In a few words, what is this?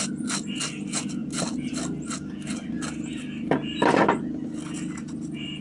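pliers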